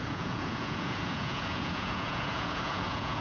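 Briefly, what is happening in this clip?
Boeing 777-200's twin turbofan engines running at taxi power: a steady rushing jet noise with a high whine over it, getting a little louder as the airliner comes closer.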